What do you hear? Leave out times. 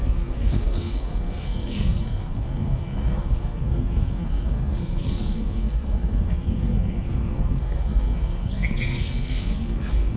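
Insect chorus with a steady high-pitched cricket-like trill, over a constant low rumble, with a few short chirps scattered through it.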